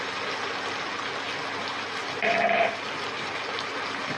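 Minced pork with curry paste and freshly added sauce sizzling steadily in a hot nonstick wok. There is one brief louder stir or scrape of the spatula about two seconds in.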